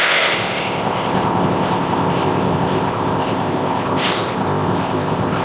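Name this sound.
truck engine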